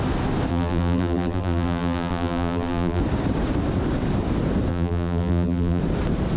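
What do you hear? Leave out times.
Wind rushing over a GoPro microphone on a moving Kawasaki ZRX1100 motorcycle. Under the wind, the bike's inline-four engine keeps a steady, faint hum.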